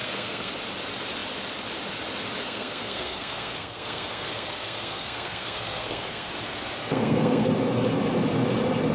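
Water rushing over a river weir in a steady hiss. About six and a half seconds in, this gives way to the running machinery of an 18th-century water-powered maize mill, lower in pitch and a little louder.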